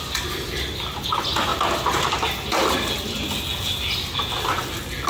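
Hard plastic toy trucks and parts clattering and knocking against each other and a plastic basin, a handful of separate knocks with the loudest about two and a half seconds in.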